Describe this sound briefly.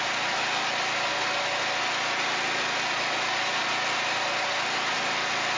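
Harbor Freight Predator 8750 watt inverter generator's gasoline engine running at a steady speed, without changes in pitch or level.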